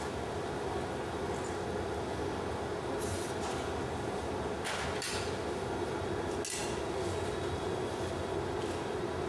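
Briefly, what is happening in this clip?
Steady roar of a glassblowing hot shop's burners and furnace.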